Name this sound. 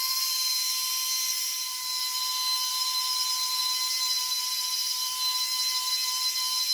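hair dryer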